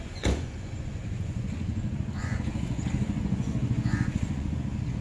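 A sharp knock about half a second in, then an engine running with a steady rumble that swells and eases off over a few seconds.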